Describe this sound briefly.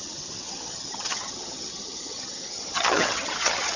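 River rapids rushing over a shallow riffle, a steady wash of moving water.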